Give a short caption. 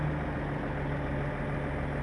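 Heavy diesel engine idling steadily with a regular low pulsing.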